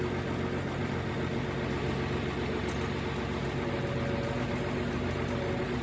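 A large diesel engine idling steadily. Near the end its low hum grows stronger.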